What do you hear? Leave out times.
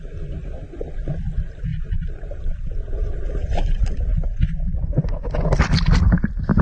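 Muffled underwater rumble and water noise from a camera held below the surface.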